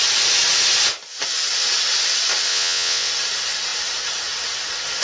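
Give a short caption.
A lit fuse fizzes faintly.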